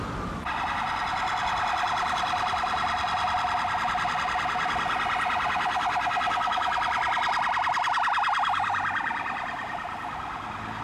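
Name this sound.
siren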